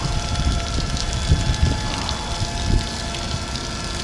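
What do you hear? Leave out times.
Dump truck's hydraulic hoist raising the bed.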